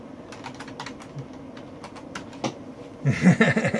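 Typing on a computer keyboard: a string of separate key clicks, a message being typed into a chat. Near the end a louder voice cuts in, rising and falling in pitch.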